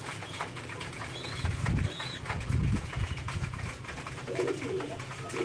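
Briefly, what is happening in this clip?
Fancy pigeons cooing: low coos repeated in short runs. There are a couple of dull low thumps in the later part.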